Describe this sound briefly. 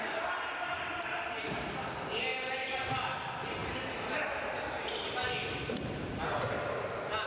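Indoor futsal game in a reverberant sports hall: players calling out to each other over the scattered thuds of the ball being kicked and feet on the wooden floor.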